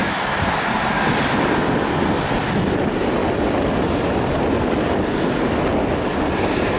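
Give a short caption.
GE90 turbofan engines of a Boeing 777-200 running at low taxi power, a steady rushing drone that holds even.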